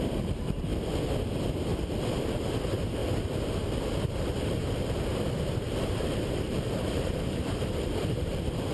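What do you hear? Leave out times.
Steady, loud in-cabin rumble of a 2008 Subaru Impreza 2.5i running on track: its 2.5-litre flat-four engine mixed with heavy road and tyre noise.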